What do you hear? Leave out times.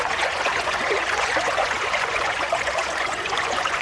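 Shallow stream running over rocks: a steady babble of flowing water.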